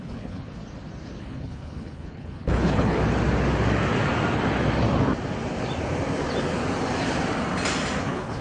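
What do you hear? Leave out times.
Outdoor street ambience with vehicle traffic noise. Its level and character jump abruptly several times as the shots change.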